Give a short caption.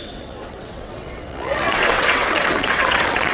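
Basketball game sounds on a hardwood gym floor: sneakers squeaking in short chirps as players go for the rebound.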